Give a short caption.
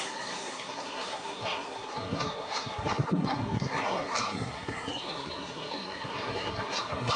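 Waterbirds calling on open water: a string of short, sharp high calls.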